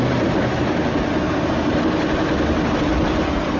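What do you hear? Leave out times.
Big-rig semi-truck diesel engines revving hard.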